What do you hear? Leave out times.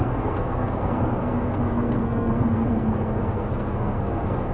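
Light airplane's engine and propeller droning steadily, heard from inside the cabin.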